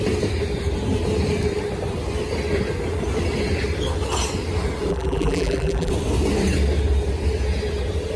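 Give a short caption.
Freight cars of a manifest train rolling past close by: a steady rumble of wheels on rail, with repeated clacks as the wheels cross rail joints and a steady whine running underneath.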